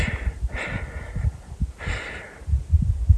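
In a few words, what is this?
breathing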